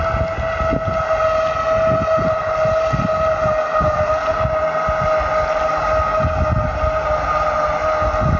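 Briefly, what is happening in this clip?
Small remote-controlled boat's electric motor giving a steady high whine as it tows a fishing net out across the water, its pitch sinking slightly as it goes. Wind gusts rumble on the microphone underneath.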